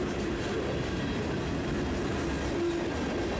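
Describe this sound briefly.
Freight train cars rolling past close by: steel wheels on rail making a steady, loud rumble, with faint steady high tones over it.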